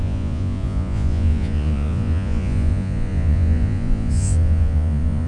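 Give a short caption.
Steady low rumble of distant road traffic.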